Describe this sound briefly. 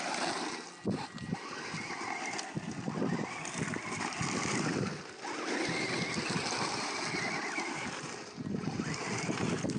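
Traxxas Slash 4WD VXL RC truck running on a 2S LiPo, its brushless electric motor whining up and down in pitch as it accelerates and slows, with tyres crunching and scattering gravel. Two sharp knocks stand out along the way.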